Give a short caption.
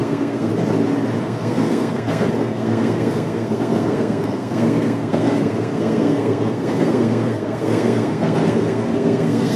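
JR West 227 series electric train running along the line, heard from inside the front car: a steady rumble of wheels on rail.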